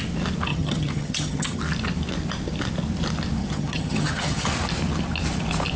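Close-miked chewing of food: many small, irregular wet mouth clicks and light crunches, over a faint steady low hum.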